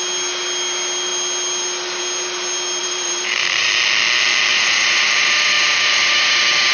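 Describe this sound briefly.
Ryobi portable vacuum cleaner running steadily with a whine as it sucks through a 3D-printed drill dust-collector cup.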